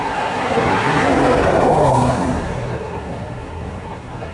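A car passes by on the adjacent road, its noise swelling to a peak about two seconds in and then fading away.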